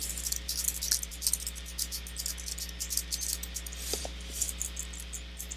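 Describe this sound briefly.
Typing on a computer keyboard: quick, irregular keystroke clicks over a faint steady low hum.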